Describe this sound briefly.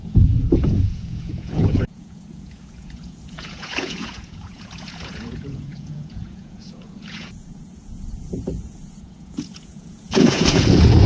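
Water splashing and sloshing around a kayak, with bumps and knocks, as a big alligator gar is fought and landed.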